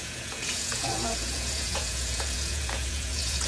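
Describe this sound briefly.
Bathroom faucet running steadily into the sink while a silicone pop-it fidget toy is rinsed under the stream. The water splashes louder at moments as the toy is turned in it, with a few light clicks.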